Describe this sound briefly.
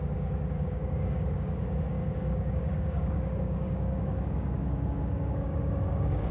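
Istanbul Metrobüs bus in motion: a steady, loud low rumble of engine and road, with faint whining tones that drift slowly in pitch.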